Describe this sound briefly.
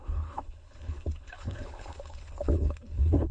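Underwater water noise picked up by a camera in its housing: a low, pulsing rumble of water moving around the housing, with scattered clicks and knocks.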